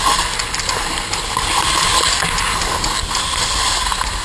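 Skis sliding and carving over snow on a downhill run, with wind rumbling on the microphone and scattered light clicks and knocks.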